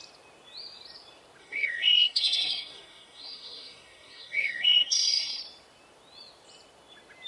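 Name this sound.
bird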